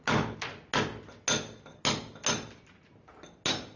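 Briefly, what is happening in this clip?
Hand hammer striking a steel chisel against a concrete ceiling slab, chipping off rough ridges and burrs to level the surface before plastering.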